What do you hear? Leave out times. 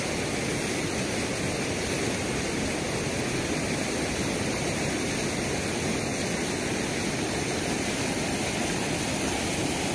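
Floodwater from an overflowing dam rushing over rocks and across a submerged causeway: a steady, unbroken roar of water.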